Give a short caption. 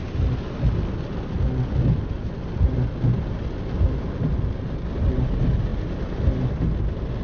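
Heavy rain beating on a car's roof and windshield, heard from inside the cabin: a dense, steady patter with many irregular low thuds.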